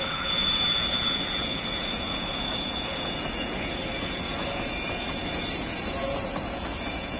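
Freight hopper wagons rolling slowly past on a curve, their wheel flanges squealing against the rail in several high, steady tones over the continuous rumble of wheels on track.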